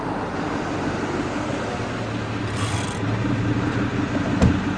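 A car driving on a road and drawing up: steady engine and tyre noise with a low hum, then a single sharp click about four and a half seconds in.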